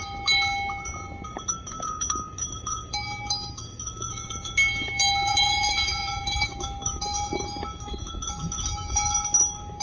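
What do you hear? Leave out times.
A small bell on a sheep's collar ringing again and again as the sheep move their heads while eating, each ring fading before the next, with light crunching of sheep chewing whole corn.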